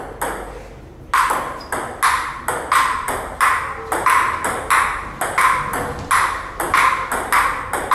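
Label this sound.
table tennis ball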